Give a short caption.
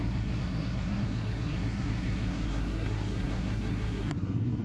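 Four-wheeler (ATV) engines running as the machines are ridden over a rough, rocky trail.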